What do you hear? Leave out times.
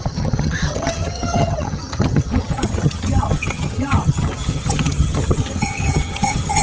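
A flock of sheep and goats bleating as it moves along a rocky path.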